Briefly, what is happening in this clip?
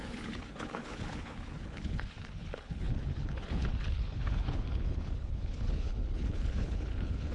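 Inmotion V12 electric unicycle rolling over a sandy trail: a low rumble of the tyre and of wind on the camera's microphone, with scattered crackles and clicks of grit under the tyre.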